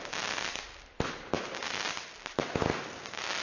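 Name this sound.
firework battery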